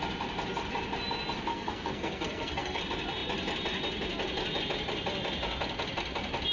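Road traffic with vehicle engines idling and running, a steady mixed rumble.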